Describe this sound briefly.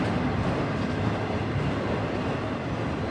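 A freight train's autorack cars rolling past: a steady rumble of steel wheels on rail with some clicking over the rail joints.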